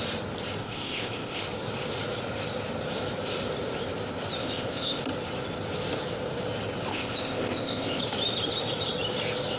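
Sewer inspection camera's push cable being fed along a sewer line: a steady hum under rubbing and scraping, with a few sharp clicks and a run of faint high squeaks near the end.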